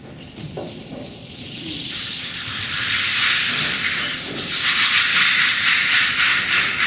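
Audience applause, a dense crackle of many hands clapping that swells over the first couple of seconds and keeps going.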